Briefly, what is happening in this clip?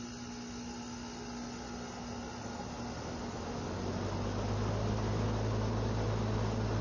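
A four-ton Tempstar heat pump's outdoor unit starting up in heat mode.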